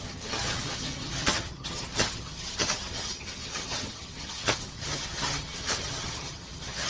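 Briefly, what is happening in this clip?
Rustling and scattered clicks of clothes and hangers being handled, with faint voices in the background.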